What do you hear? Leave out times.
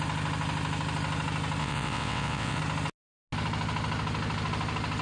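25 HP diesel engine of a small hydraulic water well drilling rig running steadily while it drills.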